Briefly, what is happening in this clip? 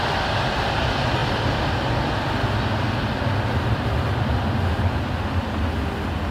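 Jet engines of a four-engine Boeing 747 freighter climbing away after takeoff: a steady, loud jet noise whose high hiss slowly fades while a deep low rumble stays strong.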